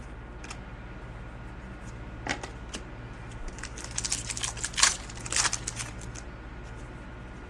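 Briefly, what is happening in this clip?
Trading cards being handled and sorted, giving light clicks and rustles: a few single clicks.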